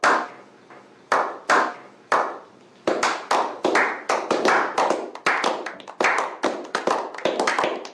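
A small group of men clapping in a slow clap. Single claps come about a second apart at first, then from about three seconds in they build into quicker, overlapping applause.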